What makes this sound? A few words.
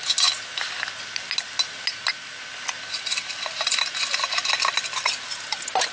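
spoon stirring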